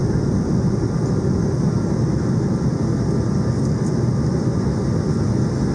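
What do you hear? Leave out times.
Steady cabin noise inside an Embraer E190 airliner on approach to land: the low hum of its General Electric CF34 turbofans and air rushing past the fuselage, with a few faint steady tones over it.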